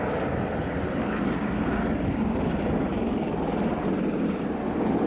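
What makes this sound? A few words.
helicopter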